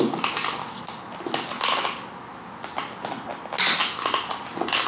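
Dog nail clippers snapping through a dog's long toenails: a few sharp crunching cuts about a second apart, the loudest about four seconds in.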